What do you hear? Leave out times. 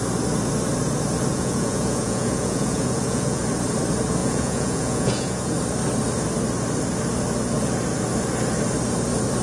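Airbrush spraying paint in one steady hiss onto a plastic model hull, over a low steady hum.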